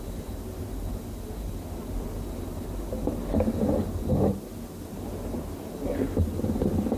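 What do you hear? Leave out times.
Steady low rumble and hum of an old cassette recording.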